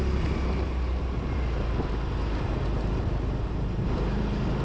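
Small Yamaha motor scooter's engine running steadily as the scooter rides along, mixed with an even rush of wind and road noise.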